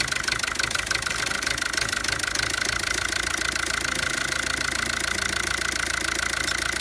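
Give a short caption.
White Field Boss 2-60's four-cylinder diesel engine running steadily with a knocking rhythm.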